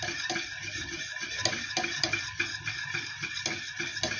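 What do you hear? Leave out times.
Wire whisk stirring quickly around a stainless steel pot, scraping and clinking against the metal in rapid strokes through a thick, bubbling flour-and-water dough as it cooks.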